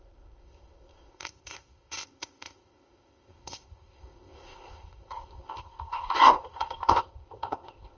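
Gloved hands handling a cut plastic bottle and a plastic cable tie: a run of sharp plastic clicks, then near the middle the loudest sound, a brief squeaking scrape as the tie is worked through the bottle, followed by another click.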